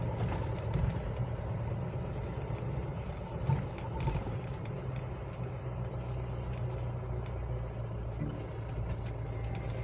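A vehicle's engine running as a steady low hum heard from inside the cabin, driving slowly over a rough, potholed dirt road, with scattered light knocks and rattles.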